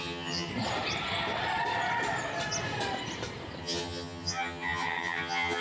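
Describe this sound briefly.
Roosters crowing again and again, the calls overlapping.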